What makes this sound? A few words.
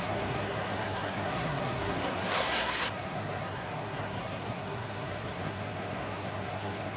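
wood chipper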